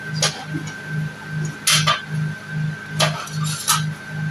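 A few sharp clicks and taps as satin fabric is handled at a manual sewing machine, over a faint, even ticking pulse of about two beats a second.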